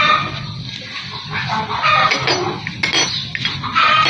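A series of short animal calls, with a few sharp clicks or knocks in the second half.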